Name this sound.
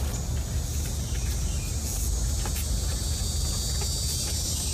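insects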